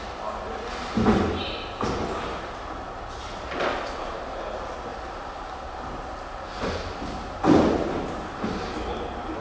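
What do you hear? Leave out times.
Scattered knocks and clunks of brewing containers and equipment being handled, about seven in all.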